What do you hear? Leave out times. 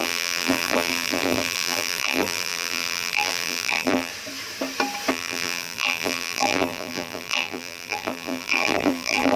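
A spoon stirring grated bottle gourd and chana dal in a pressure cooker, knocking and scraping irregularly against the metal pot, each knock ringing briefly.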